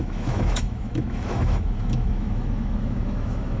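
Power panoramic sunroof of a 2021 VW Atlas opening, its electric motor running steadily as the front glass panel tilts up and slides back, with a sharp click just under a second in.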